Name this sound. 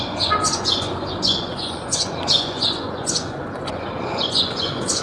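bird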